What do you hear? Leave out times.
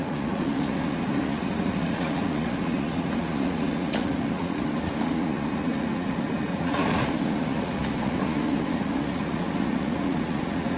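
Heavy tracked excavators' diesel engines running steadily while their hydraulic crusher attachments break up a concrete bridge deck, with a few sharp knocks of concrete cracking and falling.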